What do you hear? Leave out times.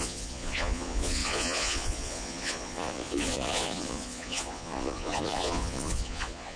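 Oars of a small rowed boat dipping and pulling through the water.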